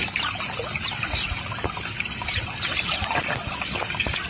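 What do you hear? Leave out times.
Shallow water trickling through a gap cut in a flooded rice field's earth bank, with scattered small splashes and clicks as hands work in the water.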